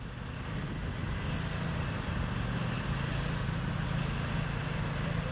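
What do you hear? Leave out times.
Heavy prime mover's diesel engine running steadily as it slowly tows a long multi-axle trailer with a heavy load, over a steady rush of outdoor noise.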